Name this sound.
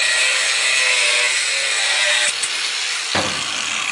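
grinder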